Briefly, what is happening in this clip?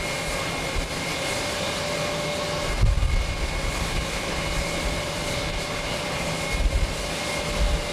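Twin-engine widebody jet airliner taking off, its engines giving a steady drone with a whine in it. Irregular low gusts of wind buffet the microphone.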